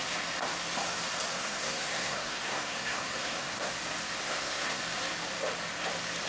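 Ground beef filling with onion, tomato and olives sizzling in a pot on the burner while a wooden spoon stirs it, with a few light knocks of the spoon against the pot.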